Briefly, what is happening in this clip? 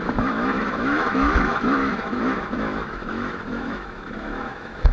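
Enduro dirt bike engine being ridden off-road, its revs rising and falling over and over.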